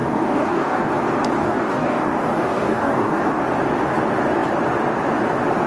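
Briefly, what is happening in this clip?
Steady cabin noise of an Airbus A330-300 in flight: an even, unchanging rush of airflow and engine noise.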